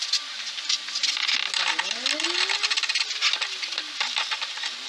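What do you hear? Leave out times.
Hand-work noises from tools and MDF and wooden lathe parts: irregular clicks, taps and scrapes.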